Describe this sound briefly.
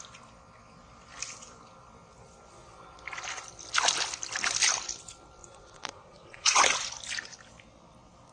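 Shallow muddy water splashing and sloshing as hands grope and grab for fish under the surface.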